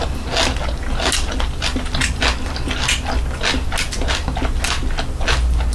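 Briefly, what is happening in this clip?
Close-miked eating: food being chewed and bitten, with moist mouth clicks and crunches.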